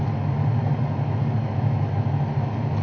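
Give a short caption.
Steady low mechanical hum of a kitchen appliance or fan.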